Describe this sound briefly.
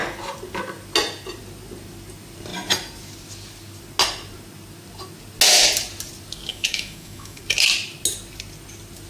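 A kitchen knife tapping and cracking a raw egg's shell over a glass bowl: about ten separate sharp taps and knocks.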